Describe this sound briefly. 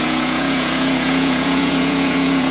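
Ford pickup mud truck's engine running hard under load as it churns through a deep mud pit on tractor tires.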